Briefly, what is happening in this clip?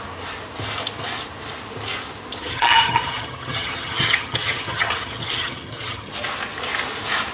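A hand mixing moist semolina with milk in a bowl: repeated soft, wet rubbing strokes as the dough is worked.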